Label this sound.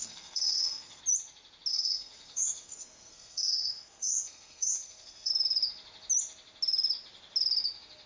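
lovebird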